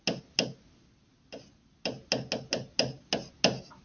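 A stylus tapping on a touchscreen, with a sharp click at each pen stroke as a handwritten formula is written. There are two clicks at first, a single one, then a quicker run of about eight clicks, some four or five a second.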